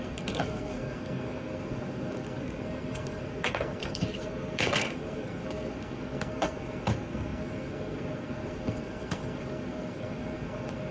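Handling of a Sony MZ-EP11 portable MiniDisc player: a dozen or so short, sparse clicks and knocks of its plastic and metal casing and buttons, bunched mostly in the middle, over a faint steady hiss.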